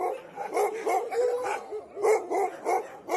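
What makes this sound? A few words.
dogs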